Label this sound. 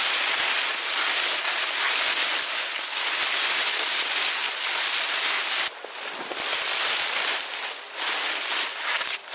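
fire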